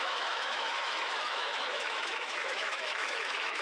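Studio audience laughing and applauding after a punchline.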